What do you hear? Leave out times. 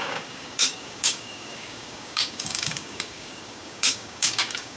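A long-handled wrench tightening the cylinder-head bolts on a Holden Ecotec 3.8-litre V6.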